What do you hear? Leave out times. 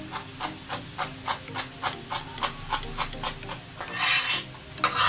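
Chef's knife finely chopping tomato on a plastic cutting board.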